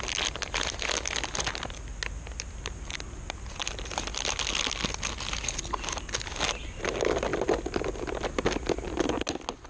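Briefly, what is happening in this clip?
Plastic lure bags and a plastic tackle box being handled: a few sharp clicks.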